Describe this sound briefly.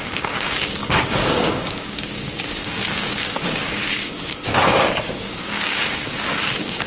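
Hands crushing and crumbling clumps of dry blue powder, a gritty crunching with the hiss of loose powder sifting through the fingers.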